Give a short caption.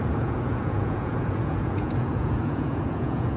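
Jet airliner cabin noise in flight: a steady low rumble and rush of engines and airflow.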